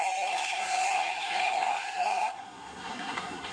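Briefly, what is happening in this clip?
Narrow-gauge steam locomotive 'Fox' approaching.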